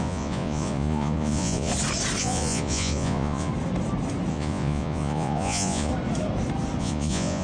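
Wax crayon rubbing and scratching on paper as it colors over a circle in curved strokes, with a couple of light knocks.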